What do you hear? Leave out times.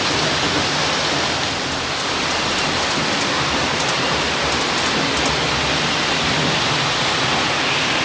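Model trains running on the layout's track: a steady rushing hiss of small wheels on the rails and the locomotive motors.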